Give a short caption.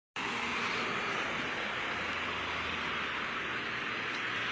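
Road traffic noise.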